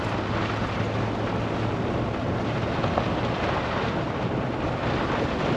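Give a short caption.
Steady wind and road noise of a vehicle towing a caravan along a gravel road: an even rumble and hiss with no let-up.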